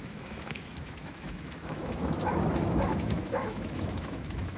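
Rain falling steadily, with a low roll of thunder that builds about two seconds in and fades away again by about four seconds.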